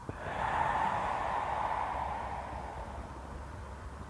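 A long, audible out-breath, a breathy hiss that swells about half a second in and fades away over the next two seconds or so. It is the exhale of the qi gong fire-element movement as the arms come down. A faint tap comes just before it.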